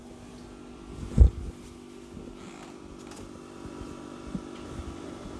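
Top-freezer refrigerator running with a steady, multi-toned mechanical hum. A single dull thump about a second in is the loudest sound, with a faint tick near the end.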